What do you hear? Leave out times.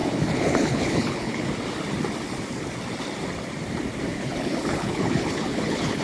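Waves breaking and washing over a rocky shoreline, with wind on the microphone.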